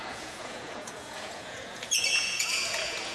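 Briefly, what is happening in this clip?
Badminton rally: sharp racket hits on the shuttlecock and shoes squeaking on the court floor, heard in a large hall.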